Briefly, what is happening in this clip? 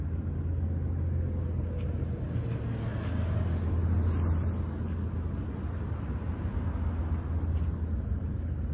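Toyota Land Cruiser 70-series pickup's 1VD 4.5-litre V8 turbo-diesel idling steadily.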